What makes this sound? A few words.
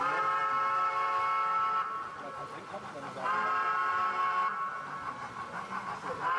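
train whistle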